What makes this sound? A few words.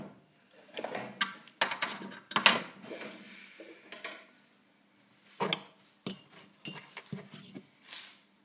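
hiss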